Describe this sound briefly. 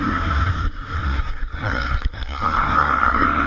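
Motocross bike engine revving hard, its pitch climbing and dropping again and again as the rider works the throttle and gears on a dirt track.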